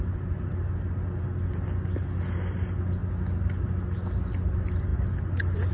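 A person chewing chili cheese fries close to the microphone, with scattered small clicks, over a steady low hum.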